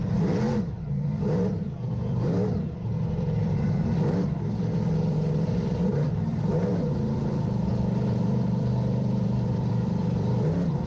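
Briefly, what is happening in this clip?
Mega truck's engine revving hard, heard from inside its cab, rising and falling in pitch again and again.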